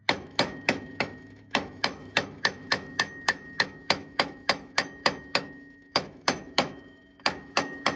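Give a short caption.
Hammer striking a wood block held against the sawmill's clutch pulley, knocking the clutch onto the engine shaft.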